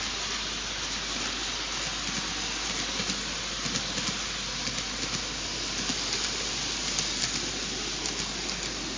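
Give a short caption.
TOMIX N-gauge Kintetsu 80000 series Hinotori model train running on its track: a steady rolling hiss with light, irregular clicks of the wheels over the rail joints, under a constant low hum.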